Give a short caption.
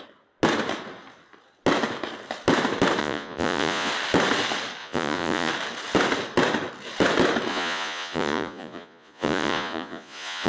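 Aerial fireworks bursting overhead.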